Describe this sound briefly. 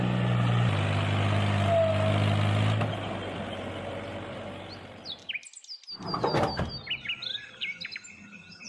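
Tractor engine running steadily while birds chirp.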